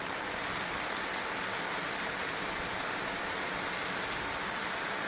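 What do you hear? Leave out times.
Heavy thunderstorm downpour: dense rain pouring down steadily and evenly, with no break.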